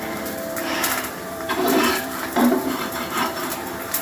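Egg dosa cooking on a hot cast-iron tawa, with a faint, steady sizzle.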